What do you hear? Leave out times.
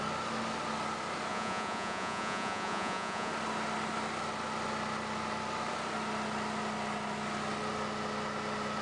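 Truck-mount carpet cleaning machine's engine running steadily.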